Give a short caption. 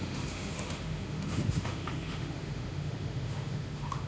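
Motorcycle engine running steadily at riding speed.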